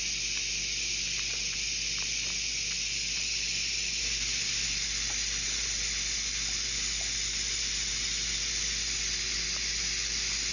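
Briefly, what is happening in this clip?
High-voltage corona discharge from a 3 kV flyback driver: a steady sizzling hiss with faint crackles over a low electrical hum.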